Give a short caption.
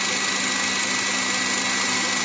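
KitchenAid stand mixer with a wire whip beating heavy cream.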